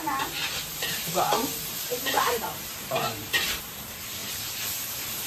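Chicken and ground spice paste sizzling in a wok over a gas burner while a spatula stirs it, scraping the pan about five times in the first three and a half seconds, then a steady sizzle.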